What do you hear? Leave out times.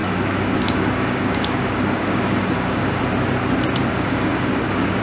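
Steady low hum of room tone, with a few faint, sharp clicks scattered through it, a computer mouse being clicked.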